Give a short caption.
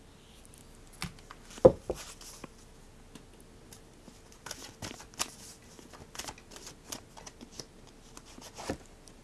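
Oracle cards handled and shuffled by hand.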